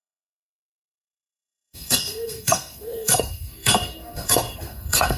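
Machete chopping into the husk of a green coconut held on a wooden block: about seven sharp strikes at an even pace, starting about one and a half seconds in.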